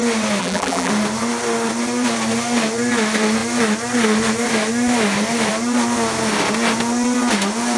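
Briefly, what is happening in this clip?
Electric string trimmer running with a steady motor whine, its pitch dipping and recovering as the spinning line cuts through grass and weeds.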